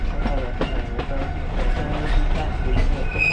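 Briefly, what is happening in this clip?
Alishan Forest Railway train running, with a low rumble and the clicks of wheels over rail joints.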